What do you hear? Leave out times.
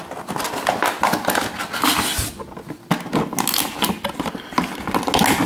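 Cardboard packaging and a thin clear plastic tray being handled during an unboxing.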